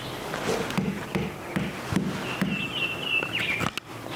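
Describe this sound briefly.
Outdoor ambience: scattered clicks and knocks with a few short, high, wavering chirps.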